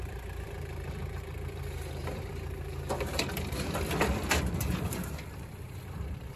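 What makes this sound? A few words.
tractor engine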